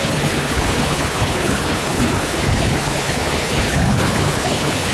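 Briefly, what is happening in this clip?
Steady rushing outdoor noise of surf and breeze, with faint voices of people now and then.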